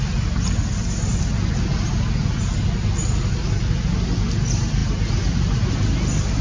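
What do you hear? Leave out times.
Outdoor ambience: a steady low rumble.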